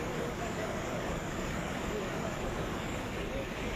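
Flash-flood torrent of muddy water after a cloudburst, rushing in a loud, steady roar, with voices faintly heard over it.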